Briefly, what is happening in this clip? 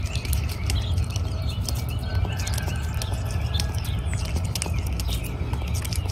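Small birds chirping in the background over a steady low outdoor rumble, with many quick faint clicks throughout.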